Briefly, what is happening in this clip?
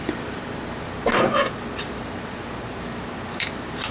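Scattered sharp clicks and taps.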